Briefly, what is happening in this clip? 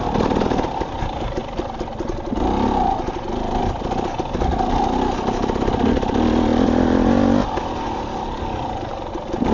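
KTM enduro dirt bike engine ridden along single track.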